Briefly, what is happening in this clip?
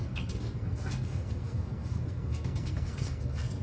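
Hands working the packaging on a steel dirt-bike shipping crate, giving scattered clicks and rustles.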